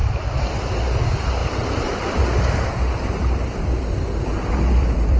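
Waves breaking and foamy shallow surf washing in, with wind buffeting the microphone in uneven low rumbles.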